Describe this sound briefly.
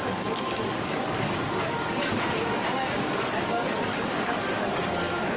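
Steady hubbub of indistinct voices in an indoor arena, with no words standing out, and a few faint knocks.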